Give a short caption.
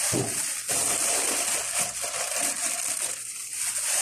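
Thin plastic bags crinkling and rustling unevenly as fish are handled and bagged, with two brief drops to silence.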